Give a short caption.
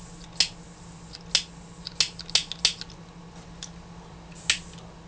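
Small metal lighter clicked about twenty times in uneven runs as it is worked again and again without catching: a finicky lighter that fails to light.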